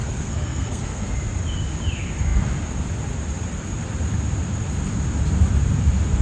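Evening insects trilling steadily at a high pitch over a low rumble, with one short bird call about two seconds in: a brief note followed by a falling whistle.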